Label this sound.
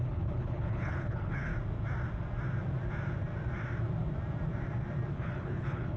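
bird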